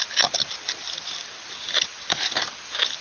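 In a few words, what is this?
metal detector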